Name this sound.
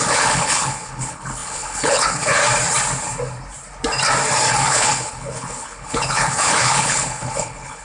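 pile driver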